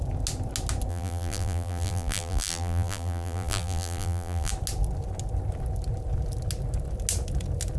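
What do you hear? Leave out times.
Wood fire crackling in a wood stove, with irregular sharp pops, a few of them louder, over a steady low rumble of blizzard wind.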